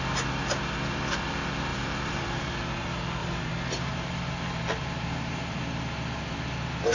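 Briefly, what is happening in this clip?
Woodland Mills HM130 portable bandsaw mill's small gas engine idling, with a quick run of sharp clicks early on and a couple of single knocks.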